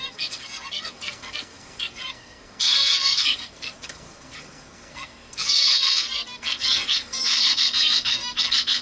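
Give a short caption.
A flock of zebra finches calling: many short, nasal beeping calls overlapping in busy bursts, with brief lulls.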